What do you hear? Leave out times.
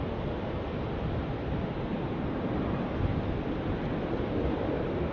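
Steady low rumble of a jet airliner's engines and airflow, an even noise with no distinct tones or changes.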